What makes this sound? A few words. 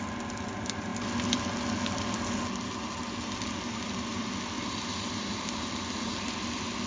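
frying food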